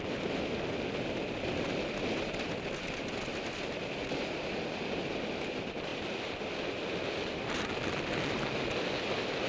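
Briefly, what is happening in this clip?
Steady wind rush buffeting an action camera's microphone as a road bike rides at around 30 mph in a racing group.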